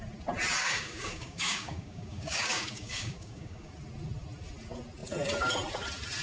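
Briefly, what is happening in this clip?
Handling sounds from a composite horn bow being worked in a wooden jig.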